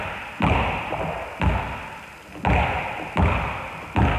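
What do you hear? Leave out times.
Basketball dribbled on a wooden gym floor.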